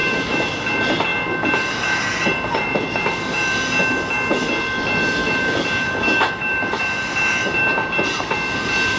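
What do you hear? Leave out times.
Commuter train running: a steady whine of several held high tones over a rough rumbling noise, with frequent short clacks and knocks.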